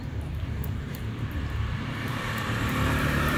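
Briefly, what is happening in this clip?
A car passing by.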